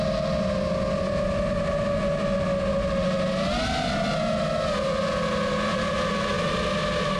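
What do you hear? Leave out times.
FPV drone's electric motors and propellers whining steadily.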